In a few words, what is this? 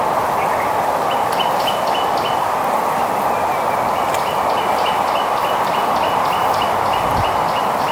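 bird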